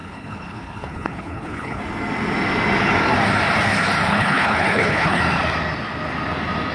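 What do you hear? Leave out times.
East Midlands Trains diesel express running through the station at speed.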